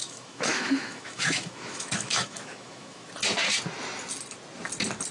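Small dog leaping and snapping at a laser dot on a wall: a string of short, sharp noisy sounds, roughly one a second.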